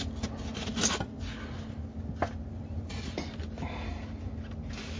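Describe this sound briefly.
Scattered metallic clinks and knocks from handling a Heathkit SB-220 amplifier packed in a wooden crate.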